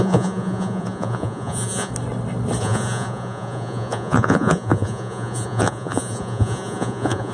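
Handheld camera being moved and handled: light clicks near the start, then several sharp clicks and knocks about four and a half and six seconds in, over a low steady hum.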